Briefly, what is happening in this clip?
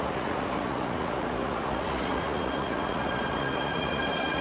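Athens metro train at the platform below, heard down the escalator shaft.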